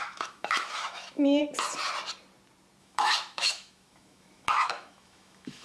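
A metal spoon scraping canned pumpkin purée out of a measuring cup and knocking against the cup and mixing bowl, in a series of short scrapes and clinks.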